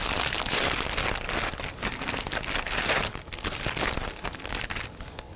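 Plastic wrapper of a crustless sandwich crinkling and tearing as it is opened and handled, in irregular crackling bursts that are loudest about half a second in and again about two and a half seconds in, then die away near the end.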